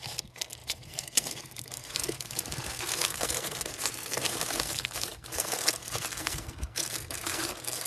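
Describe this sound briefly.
Campfire of split kindling burning and crackling.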